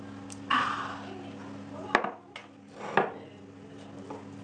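Crockery clinking: small ceramic gravy bowls knocking against plates as the gravy is tipped onto rice, with two loud, sharp clinks about two and three seconds in, over a steady low hum.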